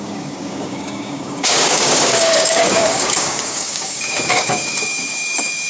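Car windshield struck hard by a flying object about one and a half seconds in and shattering: a sudden loud crash that turns into a harsh hiss and slowly dies away, with a few sharp knocks after it. A steady high tone sounds from about halfway through. Before the hit, the car's cabin noise.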